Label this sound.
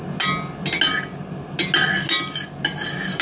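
utensil on pot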